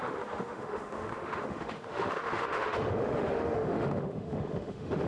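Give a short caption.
Dump truck engine running to work the tipping hoist while a load of soil slides out of the raised bed, with wind noise on the microphone.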